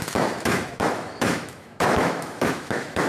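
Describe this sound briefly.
Firecrackers going off.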